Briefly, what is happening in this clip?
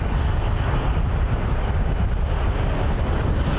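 Jet engines of a narrow-body airliner, a loud steady rumble as the plane passes.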